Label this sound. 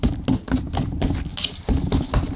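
slime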